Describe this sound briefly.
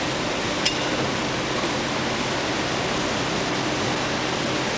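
Steady running noise and low hum of a candy-factory mixer stirring hot boiled-sugar mass with peppermint flavouring.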